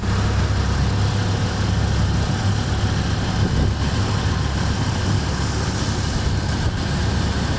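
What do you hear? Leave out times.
Vehicle driving along a road: steady engine and road noise.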